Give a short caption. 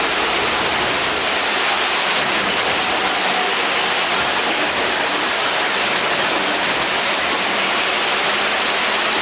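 Steady rushing hiss of the air-conditioning in the lower deck of an Alexander Dennis Enviro 400 double-decker bus.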